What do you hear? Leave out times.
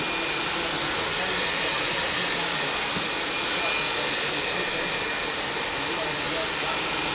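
Handheld hair dryer running steadily at close range while blow-drying hair, a continuous rush of air with a faint high whine.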